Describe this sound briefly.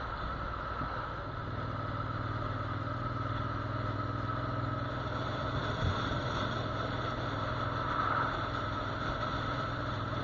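Motorcycle engine running steadily at cruising speed.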